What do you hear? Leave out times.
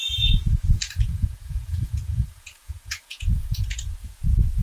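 Computer keyboard keys tapped one by one as a command-line option is typed, heard as a dozen or so separate clicks.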